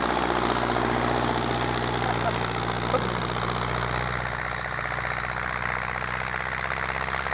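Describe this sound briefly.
Belarus MTZ-82 tractor's four-cylinder diesel engine running steadily under load as it pulls a stubble cultivator through the soil.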